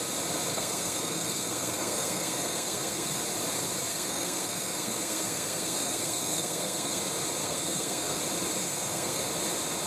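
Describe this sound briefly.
Eurocopter EC145 (MBB BK117C-2) helicopter running on the ground: its twin turboshaft engines give a steady high whine over a constant rush of engine and rotor noise.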